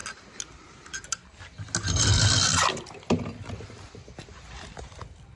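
Water splashing and sloshing in a plastic tub, loudest for about a second near the middle, with a few light clicks and knocks around it.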